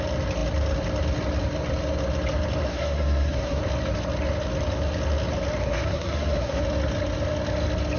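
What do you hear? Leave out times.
Aquarium pump running.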